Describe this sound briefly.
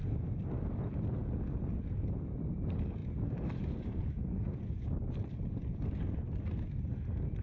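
Downhill mountain bike descending a dirt forest trail: wind buffeting the camera microphone over the rumble of knobby tyres on dirt, with frequent knocks and rattles from the bike over roots and bumps.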